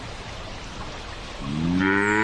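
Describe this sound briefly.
A low hum fades out to silence.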